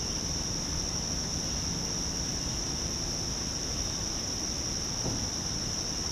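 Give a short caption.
Steady, high-pitched chorus of insects: one continuous, unbroken drone.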